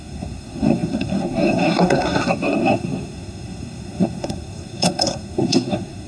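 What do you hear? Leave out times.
Plastic Lego pieces being handled and pressed together.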